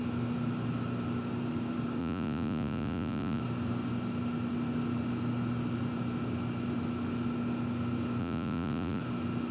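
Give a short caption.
Steady drone of running machinery in a chiller plant room: a constant low hum with a fainter higher whine, unchanging throughout.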